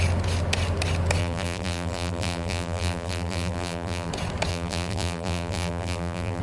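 A julienne peeler scraping down a raw carrot in quick, even strokes, about four or five a second, shredding it into thin strips. The strokes stop about two-thirds of the way through.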